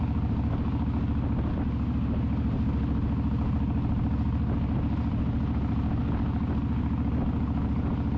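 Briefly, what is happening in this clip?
Honda VTX V-twin cruiser engine running steadily at cruising speed, heard from the rider's seat, with road and wind noise.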